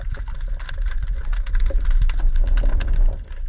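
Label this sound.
underwater ambience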